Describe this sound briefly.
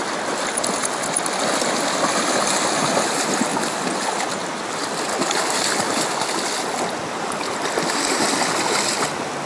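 Shallow river water running steadily over a stony bed, with a dog splashing as it wades.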